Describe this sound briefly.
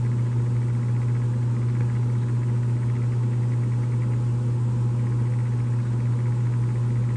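A steady low hum with a faint hiss above it.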